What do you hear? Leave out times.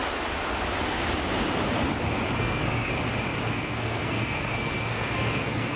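Shinkansen bullet trains passing through a station at full speed: a loud, steady rushing noise of air and wheels, in several passes cut together.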